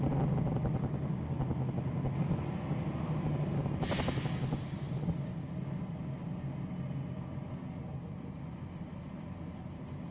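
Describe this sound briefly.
Cummins ISL9 diesel engine of a NABI 40-foot transit bus running, heard from the rear seats.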